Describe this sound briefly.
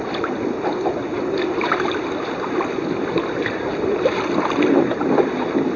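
Water washing along the hull of a Grampian 26 sailboat under sail, with wind on the microphone and a few short sharp splashes against the hull.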